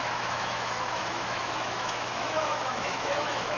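Model trains running on a large layout: a steady whir and rattle of wheels on track, under a background murmur of voices.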